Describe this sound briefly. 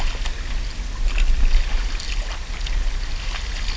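Stand-up paddleboard paddling on calm sea water: the paddle dipping and pulling through the water, with short splashes and drips at irregular moments over a steady low rumble.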